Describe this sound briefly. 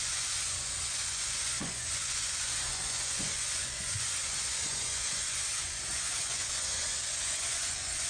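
Aerosol spray can hissing in one long continuous spray, wavering a little in loudness as the can is swept back and forth. A few faint knocks can be heard under the hiss.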